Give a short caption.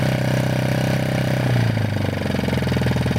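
Harbor Freight Predator 79cc (3 HP) single-cylinder OHV engine running on its first run, its note shifting a few times.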